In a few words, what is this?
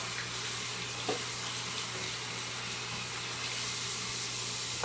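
water tap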